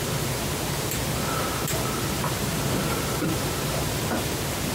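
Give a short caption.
Fine-tipped fly-tying scissors snipping the butts of a deer hair head: about seven faint, sharp snips at uneven intervals over near silence.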